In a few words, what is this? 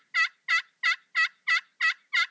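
turkey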